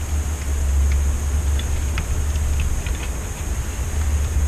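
Steady low hum with a few faint clicks and rustles of hands handling wires and tape against the metal back of an LCD panel.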